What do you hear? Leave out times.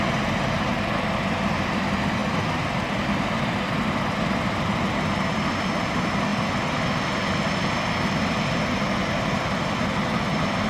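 Jet turbine of a Boeing 767 on the ground running steadily: an even whine over a low rumble that holds unchanged throughout.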